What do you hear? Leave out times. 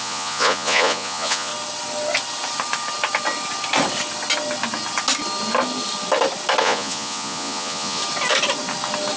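Scattered knocks and bangs of wooden 2x4 boards being set and fastened into a table frame on a plywood top, with short whirs of a cordless drill, over a faint steady hum.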